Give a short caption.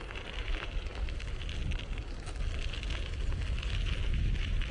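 Riding a bicycle: wind buffeting the microphone as a low rumble, with road and tyre noise and scattered small clicks and rattles.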